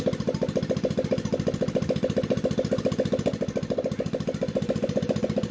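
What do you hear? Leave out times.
Rebuilt 110cc single-cylinder four-stroke step-through motorcycle engine running steadily at idle, a rapid even exhaust beat.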